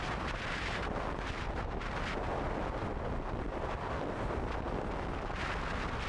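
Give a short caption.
Wind buffeting a helmet camera's microphone on a fast mountain bike descent, over a steady rush of tyre and trail noise with frequent knocks and rattles from rough ground.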